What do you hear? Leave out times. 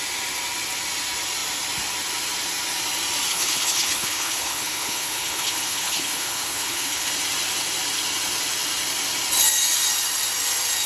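Sawmill band saw with a new blade cutting lengthwise through a teak log, a steady loud sawing noise.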